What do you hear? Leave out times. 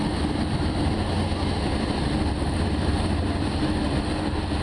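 Griffon 12000TD hovercraft running on its landing pad, engines, lift fans and twin ducted propellers all turning: a loud, steady drone with a constant propeller hum over a deep rumble.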